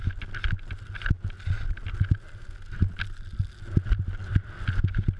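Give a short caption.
Skis chattering and thudding over moguls on a fast run, a dense irregular patter of hits, under heavy wind rumble on the GoPro Hero 3 Black's microphone.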